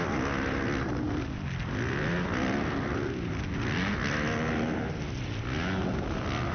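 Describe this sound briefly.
Motocross bike engine heard on board, its pitch rising and falling over and over as the rider opens and closes the throttle through the lap.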